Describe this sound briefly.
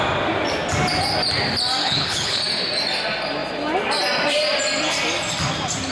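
A basketball bouncing and being dribbled on a hardwood gym floor, the knocks echoing in the large hall, under steady talking from players and spectators.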